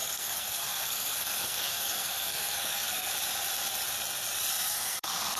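Lamb and mint kebabs sizzling steadily in a hot frying pan, with a momentary break about five seconds in.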